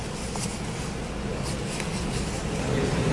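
Automatic upper-arm blood pressure monitor's pump inflating the cuff: a steady motor hum that grows gradually louder as the cuff pressure builds.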